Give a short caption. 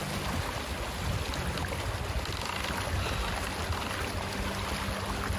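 Shallow river rushing over a stony bed, a steady, fairly loud rushing with a low rumble underneath.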